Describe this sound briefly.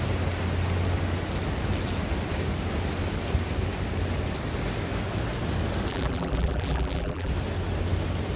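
Heavy rain pouring steadily onto wet paving and foliage, with a dense patter of drops and a steady low rumble underneath.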